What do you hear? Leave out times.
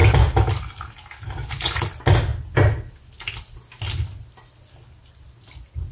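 Hot chicken gravy poured from a stainless steel pot into a serving dish: a steady pour of liquid.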